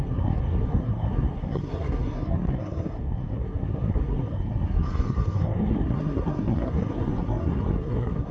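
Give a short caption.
Paragliding variometer beeping.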